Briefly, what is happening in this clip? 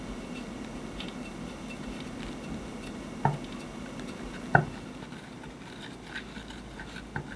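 Metal icing spatula and cake scraper spreading and smoothing whipped cream on a cake: faint soft scraping with a few light knocks.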